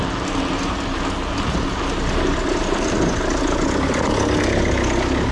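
Steady road and traffic noise heard while cycling through city streets: a low rumble under an even rushing hiss.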